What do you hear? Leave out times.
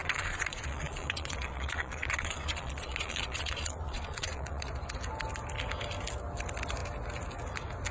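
Fox squirrel gnawing through a walnut's hard shell.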